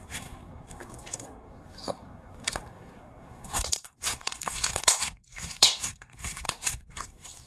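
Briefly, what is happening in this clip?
Hands squeezing, stretching and folding clear slime coloured pearly pink.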